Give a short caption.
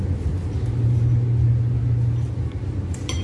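Cutlery clinking.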